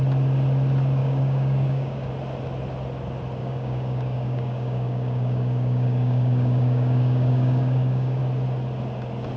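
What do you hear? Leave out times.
Honda Gold Wing GL1500 flat-six engine running at steady cruising speed, a deep even hum over wind and road noise.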